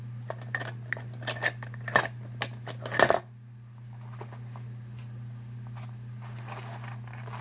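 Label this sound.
bag chain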